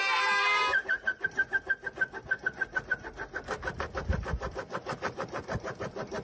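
Children screaming and shouting, cut off sharply about half a second in. After that comes a rapid train of short, high-pitched beeps, about eight a second, which goes on steadily.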